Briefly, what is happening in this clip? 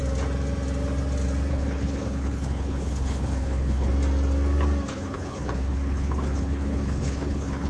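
Steady low hum of a running motor.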